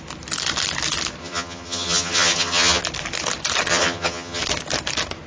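A Topps Chrome trading card pack's foil wrapper being torn open and crinkled by hand: a run of irregular crackles.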